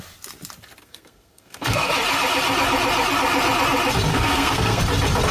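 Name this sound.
diesel engine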